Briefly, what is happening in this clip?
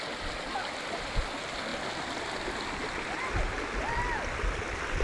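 Muddy floodwater rushing steadily along a channel, growing a little louder.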